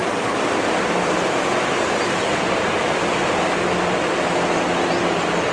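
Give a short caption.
A fast-flowing river rushing steadily, its current strong.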